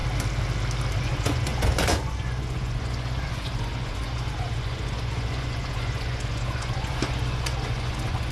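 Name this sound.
running water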